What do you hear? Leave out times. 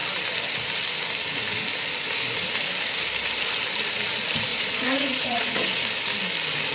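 Raw chicken pieces sizzling in hot oil with fried onions in an aluminium pot.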